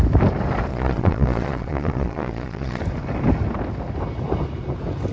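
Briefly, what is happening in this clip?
Wind buffeting the microphone in gusts over the rush and splash of choppy water along a small sailboat's hull as it sails.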